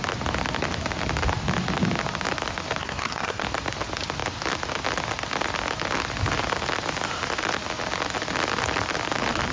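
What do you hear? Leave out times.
Rain falling steadily during a thunderstorm, a dense patter of drops hitting surfaces.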